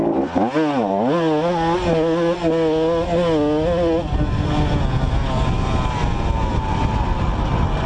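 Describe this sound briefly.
Honda CR two-stroke motocross bike engine under way, heard from the rider's helmet.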